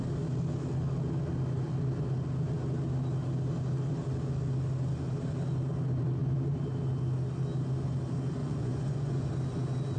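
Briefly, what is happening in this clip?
Cabin sound of an ATR 42-600 turboprop in the climb just after takeoff: the propellers and engines give a steady, loud low drone that does not change.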